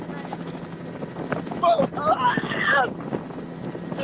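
Helicopter rotor and engine running steadily, heard from inside the cabin in flight. A person's voice calls out briefly about two seconds in.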